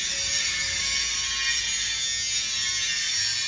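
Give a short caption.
Angle grinder grinding a steel rectangular tube.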